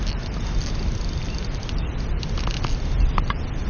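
Steady outdoor background noise with a low rumble on the camera's microphone, and a few light clicks about two and a half to three and a half seconds in.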